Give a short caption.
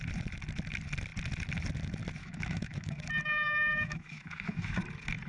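Mountain bike rolling down a rocky, leaf-covered track: a constant low rumble with a steady clatter of sharp rattles from the bike over stones.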